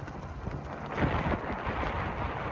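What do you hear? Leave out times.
Wind buffeting the microphone of a camera moving along the road.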